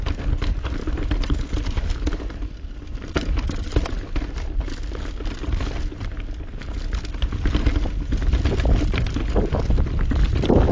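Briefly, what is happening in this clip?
Mountain bike riding fast down a rough dirt trail: knobby tyres rolling and crunching over roots and stones, with a constant irregular clatter of the bike's frame, chain and parts being shaken, over a steady low rumble.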